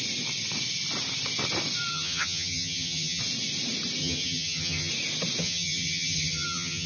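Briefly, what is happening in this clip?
Steady high hiss of an insect chorus in the trees.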